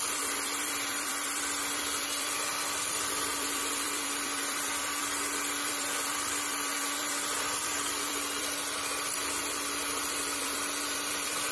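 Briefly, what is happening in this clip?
Electric hand mixer running at a steady speed, its beaters whisking egg yolks in a bowl until they turn pale.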